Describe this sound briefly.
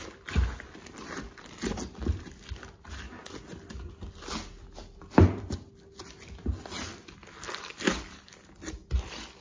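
Hands kneading, squeezing and stretching a large mass of glossy slime in a glass dish: an irregular run of wet squishes and crackly clicks.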